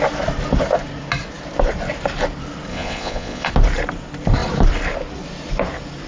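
Wooden spoon stirring food in a metal saucepan, knocking and scraping against the pot's sides and bottom in irregular clicks and taps.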